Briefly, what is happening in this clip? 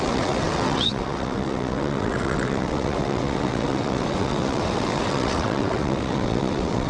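Steady wind rumbling on the microphone over surf breaking and washing up the beach, with brief hissy swells as waves break.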